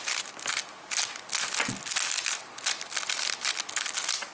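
A plastic 5x5 speed cube being turned by hand: quick, irregular clicks and clacks of its layers snapping round, several turns a second in short runs, while its centres are being built.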